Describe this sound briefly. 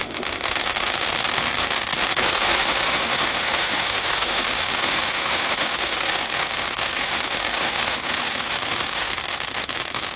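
Ground firework fountains spraying sparks.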